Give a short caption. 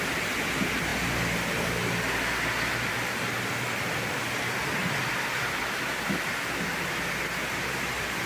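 Heavy rain pouring down steadily: a dense, even hiss with no breaks.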